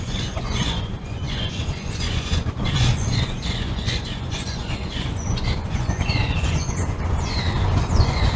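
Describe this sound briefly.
Wild birds chirping and calling over road traffic.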